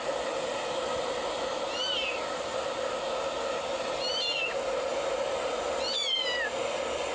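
A cat meowing four times, short high meows falling in pitch about two seconds apart, over a hair dryer blowing steadily.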